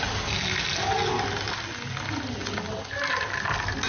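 Hot jaggery syrup fizzing as it is poured from a stainless steel pan through a steel tea strainer into a steel bowl, with a few light clicks of metal near the end.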